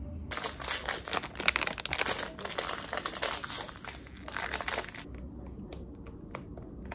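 An ice cream bar's wrapper crinkling as it is torn open and peeled back, a dense crackling for about four and a half seconds, then a few scattered clicks near the end.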